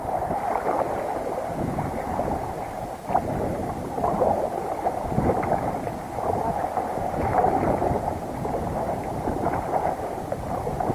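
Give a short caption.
Kayak paddling on the sea.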